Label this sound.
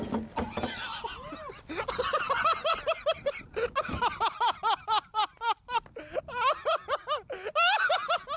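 bottle bomb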